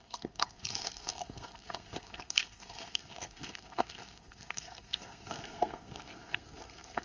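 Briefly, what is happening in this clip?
Close-miked biting and chewing of yangnyeom chicken, Korean fried chicken in a sweet-spicy sauce with a thin batter: irregular crisp crunches and wet chewing.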